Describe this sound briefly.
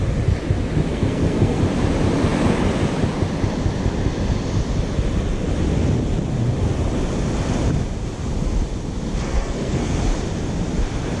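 Surf breaking and washing up the beach, with wind buffeting the microphone.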